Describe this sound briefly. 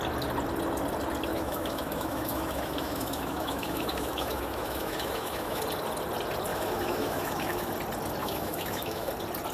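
Water from a pump-fed, hand-carved wooden fountain trickling and splashing steadily down the carving.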